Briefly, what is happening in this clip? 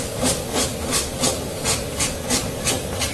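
A paintbrush loaded with black acrylic paint dabbing and flicking against a canvas, making a faint, rapid, even series of scratchy strokes.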